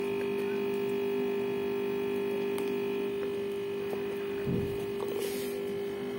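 A steady, even hum, with a single low thump about four and a half seconds in.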